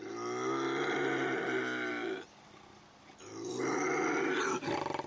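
Bobcat calling: two long, low, drawn-out calls, the second shorter and breaking into a rough rasp at its end.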